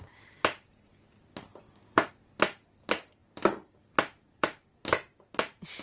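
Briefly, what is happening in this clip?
An unplugged electrical cord being slapped repeatedly against a hardwood floor by a baby.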